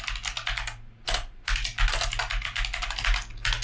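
Typing on a computer keyboard: a quick run of keystrokes with a brief pause just over a second in, over a steady low hum.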